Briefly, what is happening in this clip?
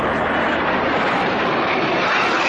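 Alpha Jet display jets passing low and fast.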